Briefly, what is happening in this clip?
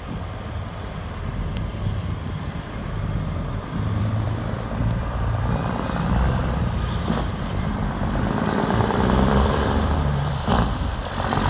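Volvo FH truck with a loud open-pipe exhaust pulling away and driving past.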